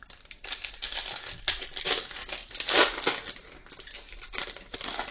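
Foil wrapper of a 2018 Optic basketball card pack being torn open and crinkled as the cards are pulled out, in irregular crackling bursts, loudest about two and three seconds in.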